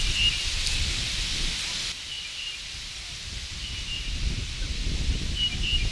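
Wind gusting over a grassy field, rumbling on the microphone and rustling leaves, while a bird repeats a short high call about every couple of seconds.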